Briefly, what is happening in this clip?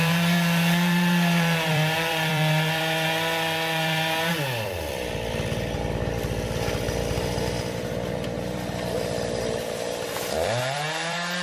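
Petrol chainsaw cutting into a gum tree trunk at high revs.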